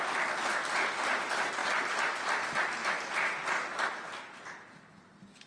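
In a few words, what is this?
crowd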